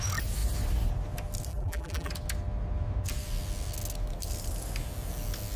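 Scattered short mechanical clicks and ticks, with brief hisses, over a steady low rumble.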